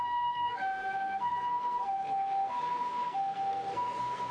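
Ambulance two-tone hi-lo siren alternating steadily between a lower and a higher note, each held a little over half a second, as the ambulance approaches.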